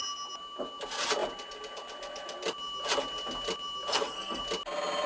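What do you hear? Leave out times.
Rotary telephone dial being wound round and spinning back several times, with fast trains of clicks as it returns.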